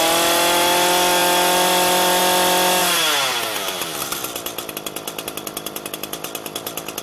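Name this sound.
brush cutter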